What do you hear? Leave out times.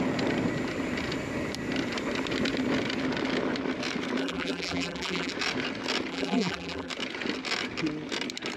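Mountain bike rolling fast over loose gravel and dirt, making a steady rush of tyre noise, with the bike rattling over rough ground.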